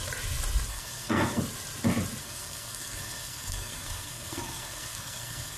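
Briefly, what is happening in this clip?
Squid rings and prawns sizzling gently in a stainless steel pot, with a few short knocks as whole raw prawns are added by hand.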